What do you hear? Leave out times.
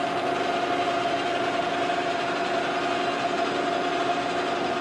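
Metal lathe running steadily through a roughing cut on a steel shaft, a carbide WNMG insert taking about 40 thousandths at 5 thousandths per rev, with a steady hum and a held mid-pitched tone.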